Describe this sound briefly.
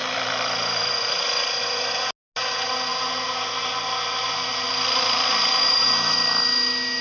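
Align T-Rex 600 radio-controlled helicopter in flight: a steady high whine with a rotor hum underneath, its pitch wavering a little and its loudness swelling and fading as the helicopter moves about.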